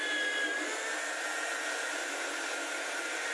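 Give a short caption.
Homemade drill press running steadily, its bit boring a series of holes into a plywood block.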